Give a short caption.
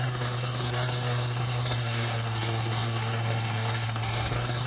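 A racing kart's two-stroke engine, exhausting through an expansion-chamber pipe, running at a steady moderate speed while the kart rolls slowly on a wet track.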